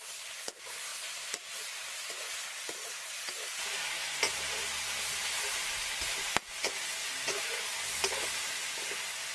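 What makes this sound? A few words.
frying food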